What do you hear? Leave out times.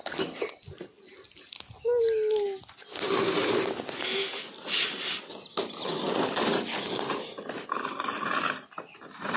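Handling noise from a bundle of long black plastic pipes being tied with rope and lifted: irregular scraping, rustling and knocks.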